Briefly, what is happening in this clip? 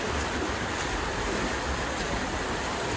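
Steady wash of pool noise during a swimming race: water churned and splashed by swimmers, with voices mixed in.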